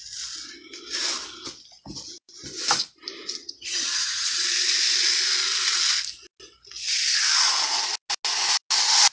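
An adhesive silk-screen transfer being peeled off a cotton kitchen towel: two long, even peeling sounds of about two seconds each, with shorter rustles of hands on the fabric before them and a few light clicks near the end.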